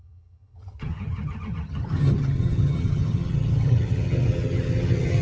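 Duramax diesel engine being cranked over by its starter, starting about a second in, without firing. The owner puts the no-start down to a spring and check ball left in the fuel filter head after the lift-pump install.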